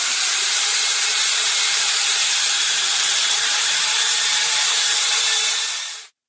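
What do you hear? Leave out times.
Corded electric drill running steadily as it bores into the steel sheet metal of a Model A door: a steady hiss with a faint whine.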